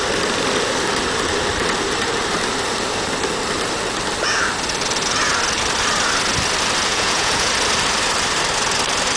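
Large-scale Aristo-Craft Mikado model locomotive and six coaches running down a grade on an outdoor garden track, heard faintly as a steady rolling noise.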